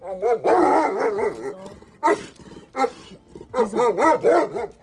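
A large dog barking repeatedly: a fast run of barks in the first second and a half, a couple of single barks, then another quick run of barks near the end.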